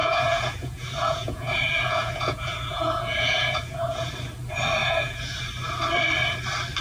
Sound effects > Human sounds and actions
Hotel fuck
staying in a hotel listening to a hot fuck in the room next to me